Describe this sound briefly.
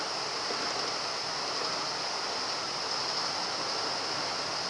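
Rain falling outside, a steady even hiss.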